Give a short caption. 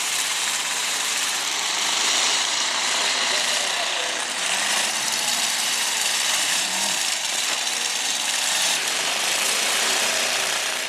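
Engines of several demolition derby cars running and revving hard together, loud and continuous.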